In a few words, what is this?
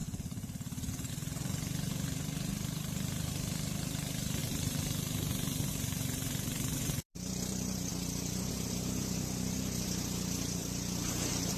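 boat engine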